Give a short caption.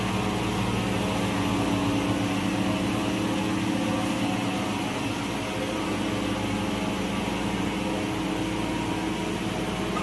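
Circular knitting machine for mink blanket and faux-fur carpet fabric running steadily: a continuous mechanical hum with a steady low drone.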